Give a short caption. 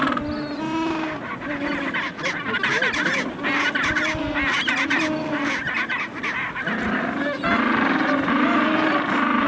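Gentoo penguin colony calling.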